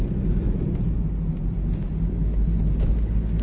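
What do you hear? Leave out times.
Steady low rumble of a car being driven, engine and tyre noise heard from inside the cabin.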